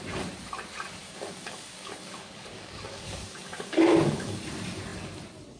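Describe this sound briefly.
Jack Russell Terrier puppy lapping water from a metal bowl.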